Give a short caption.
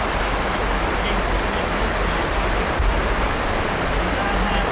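Flowing stream water, a steady even rush.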